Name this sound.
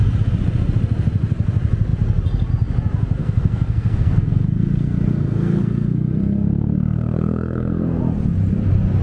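motorcycle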